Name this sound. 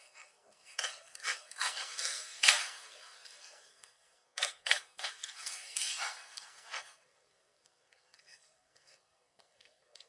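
palm leaves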